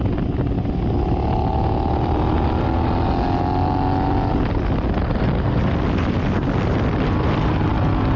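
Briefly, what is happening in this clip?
Royal Enfield Interceptor 650's parallel-twin engine running through an AEW 2-into-1 aftermarket exhaust under hard riding, its revs climbing several times as it pulls through the gears.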